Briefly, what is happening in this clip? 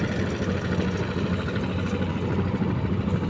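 Small stationary engine of a power rice thresher running steadily at a constant speed, driving the thresher.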